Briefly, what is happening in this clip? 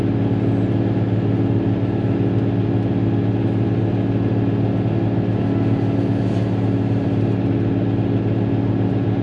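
Caterpillar motor grader's diesel engine running steadily at constant speed, heard from inside the cab.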